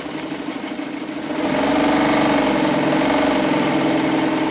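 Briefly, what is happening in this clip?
Early-1960s Mitsubishi MAZ4 sewing machine running as it stitches through fabric, its motor and needle mechanism running steadily.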